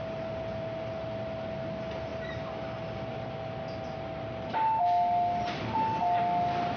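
Inside an MTR M-Train carriage, a steady hum carries a constant whine. About four and a half seconds in, a two-note chime, a short high note then a longer low one, plays twice, ahead of an onboard announcement.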